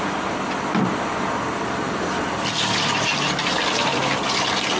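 Water running from a tap into a stainless-steel washing-up bowl, with a single sharp knock about a second in; from about halfway through the splashing gets louder as hands work in the water.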